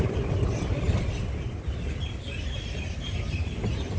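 Steady low rumble of an open passenger cart rolling along a paved path, with wind buffeting the microphone. Faint bird chirps come in from about halfway through.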